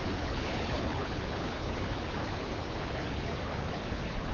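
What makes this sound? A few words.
waterfall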